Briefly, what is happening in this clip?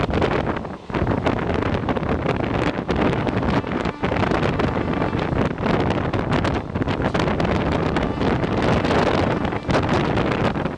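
Wind buffeting the microphone over the steady running noise of a train moving at speed, heard from on board.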